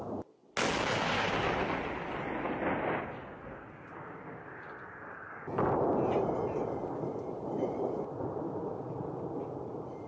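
Two heavy explosions about five seconds apart, each hitting suddenly and dying away in a long rumble. A short dropout just before the first marks an edit cut.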